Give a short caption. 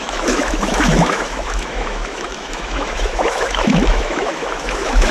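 Shallow river water splashing and sloshing in irregular strokes, as from steps wading through the Big Sur River, over the steady rush of the flowing stream.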